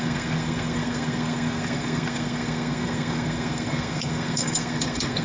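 A metal fork clinking lightly against a ceramic plate a few times in the second half, as food is picked up, over a steady low background hum.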